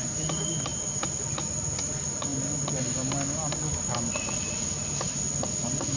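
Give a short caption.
Insects in the forest keep up one steady high-pitched whine.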